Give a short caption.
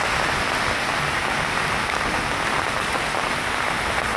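Steady rain on a wet city street mixed with the hiss of car tyres on wet asphalt and wind on the microphone.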